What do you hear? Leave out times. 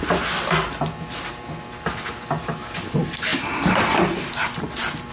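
A soft paper towel rubbed by hand over a varnished wooden model hull, polishing it with compound.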